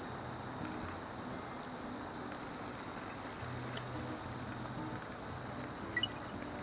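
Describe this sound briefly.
Night chorus of singing insects, crickets or katydids: one steady, unbroken high-pitched trill.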